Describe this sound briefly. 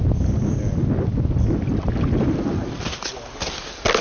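Wind buffeting the camera microphone as a steady low rumble.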